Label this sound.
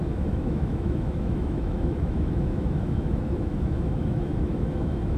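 airplane cabin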